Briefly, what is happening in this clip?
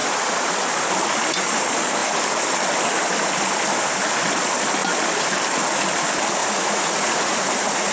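Rocky stream rushing over boulders and white water in a steady, even rush.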